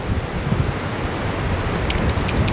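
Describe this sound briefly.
Wind buffeting the camcorder microphone, a gusty low rumble that rises and falls.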